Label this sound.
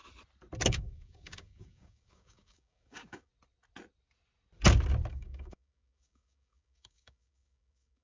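toothbrush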